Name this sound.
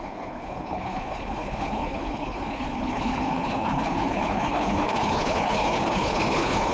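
diesel train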